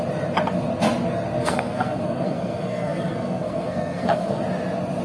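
Hands squeezing and mixing grated raw potato with corn flour and spices in a ceramic bowl: a few short, soft rustles and clicks at irregular moments over a steady low hum.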